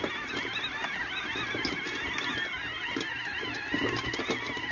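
Kids' battery-powered ride-on ATV driving over rough grass: its electric motors and gearboxes whine with a wavering pitch over a low hum, with scattered short knocks as it rolls over the uneven ground.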